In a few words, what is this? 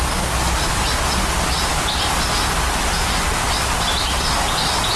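bird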